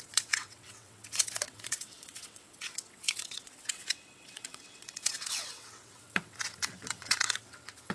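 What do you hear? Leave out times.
Adhesive tape being peeled off and pressed around a lithium-polymer battery pouch: irregular crinkling and tearing with sharp handling clicks.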